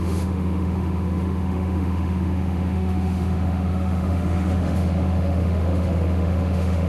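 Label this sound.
asphalt paver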